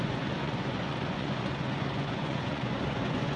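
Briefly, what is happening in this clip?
Automatic car wash heard from inside the car: steady rushing of the wash machinery and water spraying over the bodywork.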